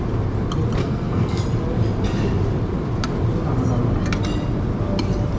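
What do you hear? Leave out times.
Metal serving utensils clinking lightly against a pan and a ceramic plate several times, over a steady background hum of a busy restaurant with faint voices.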